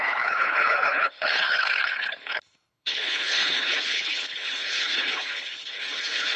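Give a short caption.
A string of different animal calls, one clip after another with short breaks between them.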